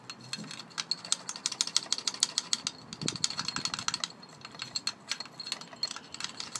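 Quick, irregular small clicks and rattles of metal parts being handled on a live-steam model locomotive.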